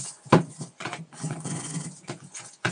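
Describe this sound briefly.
A small stiff hand brush scrubbing rust off wet cast-iron iron parts in a tub of water: quick, irregular scratchy strokes in runs.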